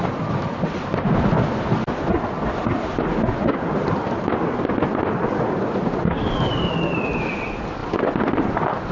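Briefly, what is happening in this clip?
Aerial firework shells bursting: a run of sharp bangs at irregular spacing, sometimes several close together, over a low rumble.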